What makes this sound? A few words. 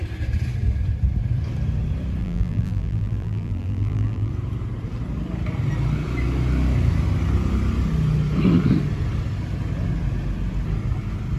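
traffic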